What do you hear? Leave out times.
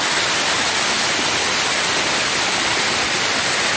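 A waterfall pouring down a rock face: a steady, even rush of falling water.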